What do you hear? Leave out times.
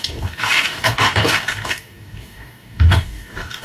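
Metal spoon stirring a thick yogurt and cucumber tzatziki in a bowl: wet scraping with irregular clicks of the spoon against the bowl.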